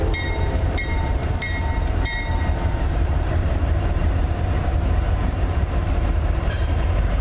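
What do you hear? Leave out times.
Norfolk Southern diesel locomotives, a GE D9-44CW leading an EMD SD70M-2, hauling loaded coal cars past with a steady low rumble.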